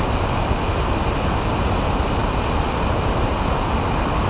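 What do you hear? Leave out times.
Weight-shift microlight trike's engine and propeller running steadily in cruise flight, mixed with rushing wind on a wing-mounted camera.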